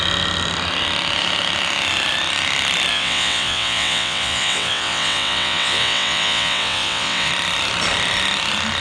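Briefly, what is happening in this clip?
Handheld electric cow-tail brush running continuously.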